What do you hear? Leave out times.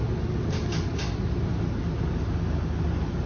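Gillig Low Floor transit bus heard from inside the passenger cabin while under way: steady engine drone and road noise.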